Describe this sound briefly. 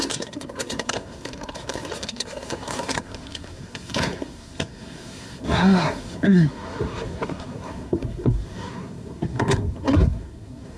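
Close-up handling noises: a run of clicks, knocks and thumps.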